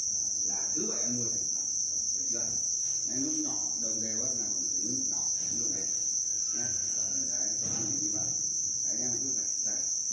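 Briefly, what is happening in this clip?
A dense chorus of many farmed black crickets chirping together, merging into one continuous high-pitched trill that never lets up, with faint voices talking in the background.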